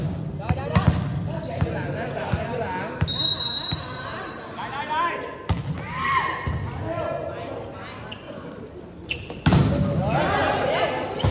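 Volleyballs being struck and bouncing on a hard court floor, with players shouting and calling. A short whistle blast comes about three seconds in, then a serve and a rally of hits with more shouts near the end.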